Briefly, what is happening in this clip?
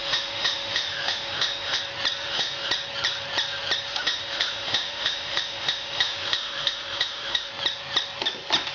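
Battery-powered plush walking toy dog's gear motor running.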